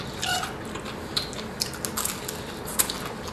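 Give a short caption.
People chewing and biting into crispy fried chicken, with irregular crunches and small clicks.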